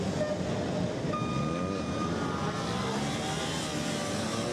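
Kawasaki ZRX1200 DAEG's inline-four engine revving up and down over and over as it is ridden through tight cone turns, its pitch rising and falling every second or so.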